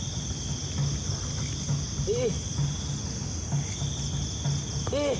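Steady night chorus of crickets and other insects. Under it, faint low thumps repeat about twice a second like a distant drum, which the listeners liken to a beduk or to kompang drumming for sahur.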